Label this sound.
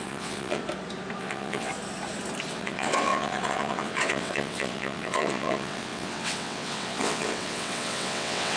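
vending machine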